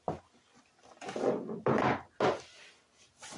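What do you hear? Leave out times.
Clear plastic storage drawer being wiped down and handled on a wooden table: a few light taps.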